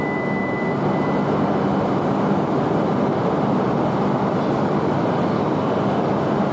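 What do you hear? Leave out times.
E5 series Shinkansen train moving slowly along the platform, a steady low hum over a constant rumble.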